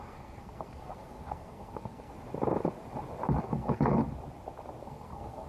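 A run of knocks and thumps, loudest between about two and four seconds in, as a small fish on the line is lifted aboard an inflatable boat and handled against its tube, over a steady rush of wind and water.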